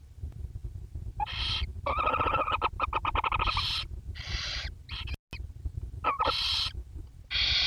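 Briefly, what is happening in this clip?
Barn owl chicks begging with a run of short, rasping hisses, about ten over the stretch.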